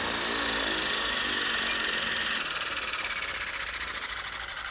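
Blade Eclipse 360 electric RC helicopter's motor and main rotor winding down after landing: a whine that slowly falls in pitch and fades.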